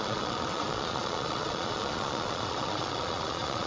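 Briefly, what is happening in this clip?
Off-road vehicle engine running steadily as it drives a dirt trail, its note rising and falling gently a few times, over a constant wash of driving noise.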